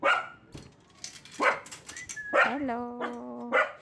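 Dogs barking repeatedly in short, sharp barks.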